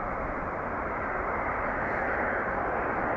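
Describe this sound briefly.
The two General Electric CF6-80C2B7F turbofans of a Japan Airlines Boeing 767-346ER on final approach and landing. The jet rumble grows steadily louder as the airliner comes in low.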